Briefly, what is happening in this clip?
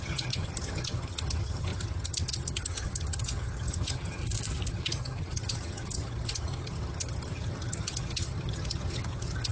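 Wood campfire crackling, with irregular sharp pops and snaps over a low steady rumble of burning.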